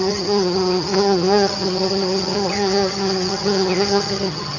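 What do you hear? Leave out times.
Steady high-pitched insect drone.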